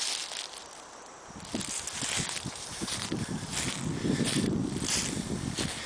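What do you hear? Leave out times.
Footsteps of a hiker walking through low brush on the forest floor, irregular steps with rustling.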